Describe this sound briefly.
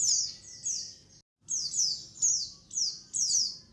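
Female white-eye (pleci) calling noisily.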